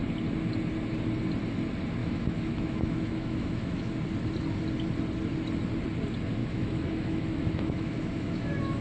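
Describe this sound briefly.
Small reef aquarium's water pump running: a steady hum over the rush of circulating, bubbling water, with an occasional faint click.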